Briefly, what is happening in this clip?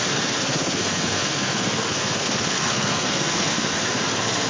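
A running engine, heard as a steady noise.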